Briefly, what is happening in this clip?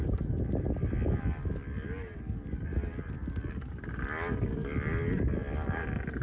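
Distant off-road motorcycle engine revving hard on a steep hill climb, its pitch rising and falling with the throttle.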